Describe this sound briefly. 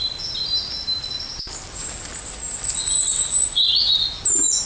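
Songbirds calling in bursts: falling whistled phrases and runs of quick, short repeated notes, fairly faint.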